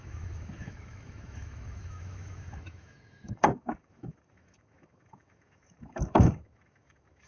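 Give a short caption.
Truck driving slowly with a steady low engine rumble and some faint squeals.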